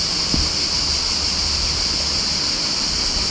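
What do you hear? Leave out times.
Steady, even high-pitched hiss of an insect chorus.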